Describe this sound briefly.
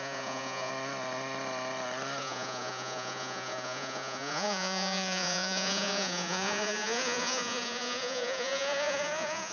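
Kyosho radio-controlled monster truck's small nitro engine running at a steady speed.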